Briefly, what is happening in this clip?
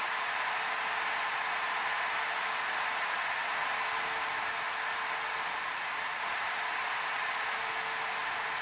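Router spindle on an MPCNC running at full speed, its single-flute end mill cutting 6061 aluminum plate at 1.1 mm depth with no air blast. It makes a loud, steady high whine over the hiss of the cut, shifting slightly in tone a few times.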